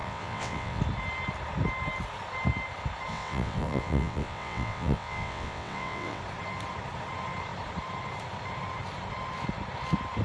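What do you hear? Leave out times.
Concrete mixer truck's backup alarm beeping in an even, repeated pulse over the truck's running engine.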